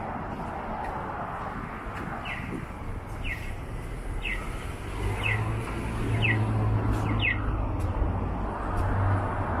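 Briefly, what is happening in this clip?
City street ambience with passing traffic and the hum of engines.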